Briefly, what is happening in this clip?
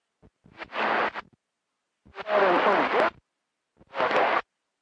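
CB radio receiver on channel 28 picking up four short bursts of noisy, unintelligible reception, with the squelch cutting to silence between them.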